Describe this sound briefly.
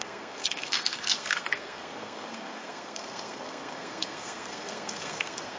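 Paper grocery bags crackling and rustling in a folding wagon.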